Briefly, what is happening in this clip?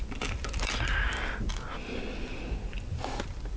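Sauce-coated boiled shellfish being pulled apart by hand: shells crackling and snapping.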